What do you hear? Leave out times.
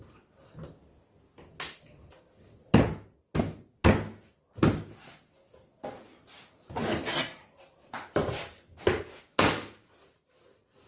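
Wooden cabinet panels being knocked together by hand as the shelves are fitted into the sides of a shoe rack: a long series of irregular sharp thuds, broken by a couple of short pauses.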